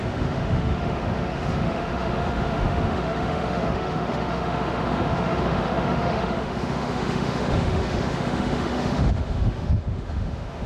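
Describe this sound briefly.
Motor launch's engine running steadily under way, with water washing past the hull and wind buffeting the microphone.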